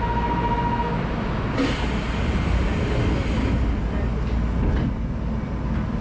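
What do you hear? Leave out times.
Chiba Urban Monorail 1000 Series car standing at a platform, heard from the cab: a steady low hum from the car's equipment.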